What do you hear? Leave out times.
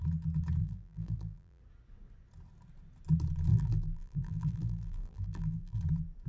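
Typing on a computer keyboard in two quick runs of keystrokes.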